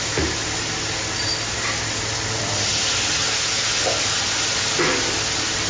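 Onion, tomato and chilli masala frying in hot oil in a metal kadhai, sizzling with a steady hiss.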